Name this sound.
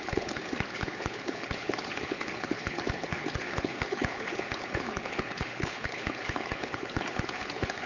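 applause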